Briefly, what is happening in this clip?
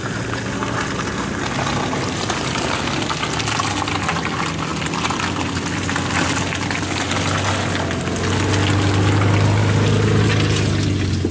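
Off-road 4x4 SUVs grinding along deep muddy ruts, engines running under load with mud and water sloshing under the tyres.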